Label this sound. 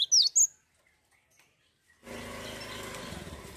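tit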